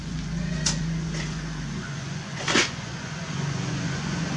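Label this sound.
vehicle engine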